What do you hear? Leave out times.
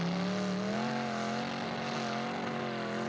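Lifted square-body pickup mud truck's engine revving hard as it churns through the mud, its pitch climbing and falling with the throttle.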